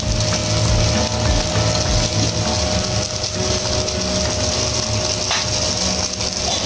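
Open gas stove burner flame rushing up through a wire roasting grill under pieces of chicken, with the meat sizzling over the fire: a loud, even noise with a shifting low rumble. It cuts off abruptly near the end.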